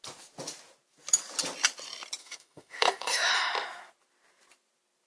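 Handling of a foam cup-noodle bowl: light clicks and rustles of its paper lid as a metal fork is laid on top to hold it shut, then a rush of noise lasting about a second, about three seconds in.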